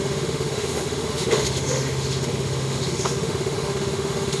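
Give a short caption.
A small engine running steadily, an even low drone, with scattered light clicks and taps of a knife cutting vegetables by hand over a pot.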